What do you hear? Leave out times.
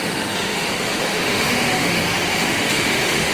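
Industrial electric motor driving a hull conveyor, running with a steady machine hum.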